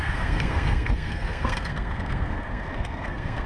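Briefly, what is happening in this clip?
Mountain bike rolling fast down a dirt trail: steady wind buffeting the microphone and tyre rumble, with scattered light clicks and rattles from the bike over bumps.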